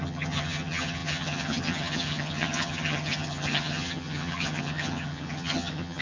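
A hand sloshing and scooping through the water of a live-bait bucket to catch live shrimp: splashing and dripping, over a steady low hum.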